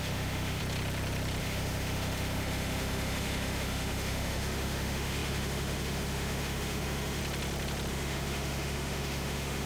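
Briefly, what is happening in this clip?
Engine starting.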